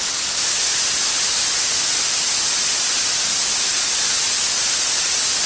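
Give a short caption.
7-tonne-class liquid-propellant rocket engine (KSLV-II Nuri third-stage engine, qualification model) firing at steady state during a long-duration burn test: a constant, loud hissing rush of exhaust noise, heaviest in the treble, with no change in level.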